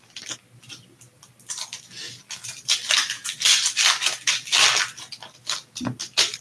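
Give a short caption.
Trading cards being handled.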